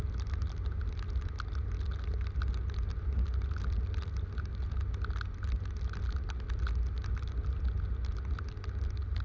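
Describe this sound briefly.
Heavy rain falling, with many scattered drop ticks over a loud, steady low rumble.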